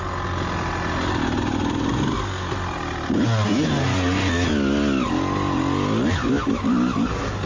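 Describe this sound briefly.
1999 Honda CR250R's two-stroke single-cylinder engine revving up and down with the throttle as the dirt bike is ridden over rough trail, with repeated hard surges of revs.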